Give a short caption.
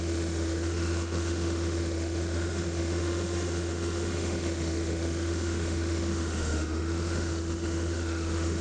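Motor grader's diesel engine running steadily at an even speed: a low drone with a constant higher hum above it.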